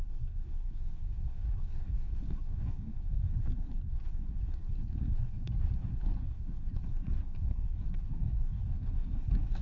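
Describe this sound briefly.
Renault Clio driving along a rutted dirt forest track: a steady low rumble of the car moving over rough ground, with a few small knocks here and there.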